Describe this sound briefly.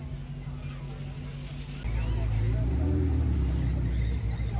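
Sports-car engines at walking pace.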